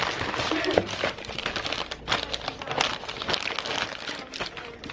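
A snack bag crinkling and rustling as it is handled right at the microphone, a dense run of crackles throughout.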